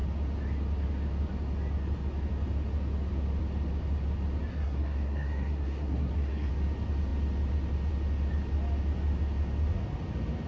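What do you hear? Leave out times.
Inside a moving city bus: a steady, loud low rumble of engine and road.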